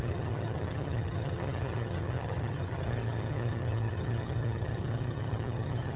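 Truck-mounted borewell drilling rig running steadily: a deep, unbroken engine hum under a constant rushing noise as mud and rock cuttings are blown out of the borehole while drilling.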